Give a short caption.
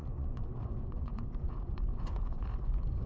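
Car cabin rumble from engine and tyres on a snowy road, with scattered sharp clicks.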